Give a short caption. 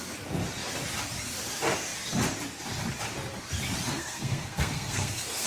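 Several electric 2WD short course RC trucks racing on a carpet track: a steady hiss of tyres and motors with high-pitched motor whines that rise and fall, and occasional sharp knocks.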